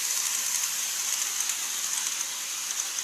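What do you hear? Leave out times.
KATO N-gauge model trains running on plastic track: a steady rattling rush of small wheels and motor with a faint hum.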